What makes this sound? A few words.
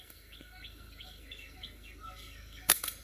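bird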